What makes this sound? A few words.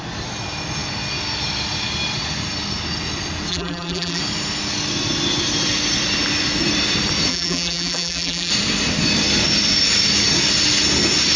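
railcar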